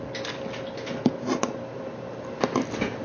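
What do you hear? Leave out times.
Fingers picking and peeling the paper backing off small sticky foam squares on a cardboard piece: scattered soft clicks, scratches and crinkles.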